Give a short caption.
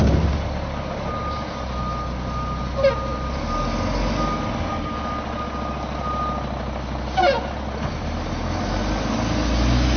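Mack LE garbage truck's diesel engine running.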